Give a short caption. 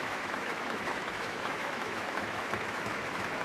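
Concert audience applauding steadily, a dense even clapping that neither builds nor dies away.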